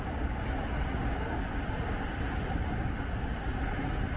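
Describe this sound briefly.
SRT Red Line electric commuter train running between stations, heard from inside the carriage: a steady rumble of wheels on rail and running gear.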